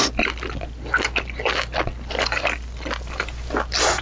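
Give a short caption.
Close-miked chewing of a big mouthful of spicy braised abalone and rice.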